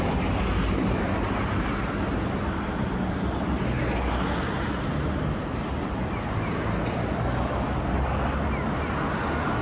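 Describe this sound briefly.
Road traffic noise: a steady hum of passing cars.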